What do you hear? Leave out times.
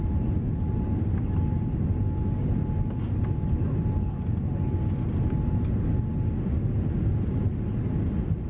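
Boeing 787-8 cabin noise during the climb-out: a steady low rumble of the jet engines and airflow.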